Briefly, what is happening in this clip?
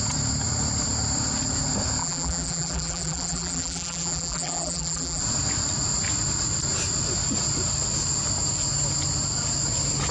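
Steady, high-pitched insect chorus of crickets or cicadas holding two constant tones throughout.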